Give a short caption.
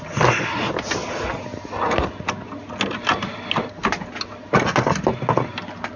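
Cables and plugs being handled at the back of a server tower: scattered clicks, knocks and rustling.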